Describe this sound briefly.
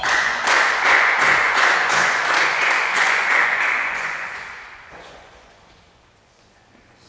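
A table tennis rally.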